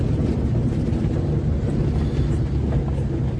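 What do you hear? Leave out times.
Car engine running with tyre and road noise, heard from inside the cabin while driving steadily along an unpaved road: a continuous low drone.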